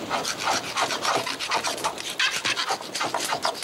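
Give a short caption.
A wood fire hissing softly under an iron cauldron.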